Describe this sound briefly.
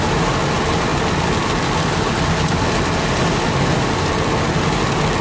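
Steady low rumble of a car's engine and tyres on a wet road, heard from inside the cabin while driving.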